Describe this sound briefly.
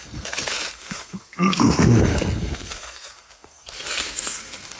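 Rustling of leaves and brambles and footsteps through undergrowth, in short bursts.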